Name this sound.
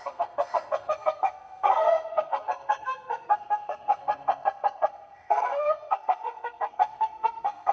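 sarinda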